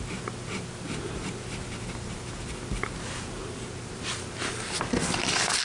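Pencil drawing on a paper pattern sheet: faint scratching strokes, then a run of louder, quicker scratchy strokes near the end.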